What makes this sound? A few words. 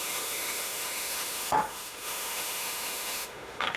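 cooking spray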